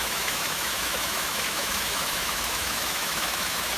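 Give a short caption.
Small artificial waterfall.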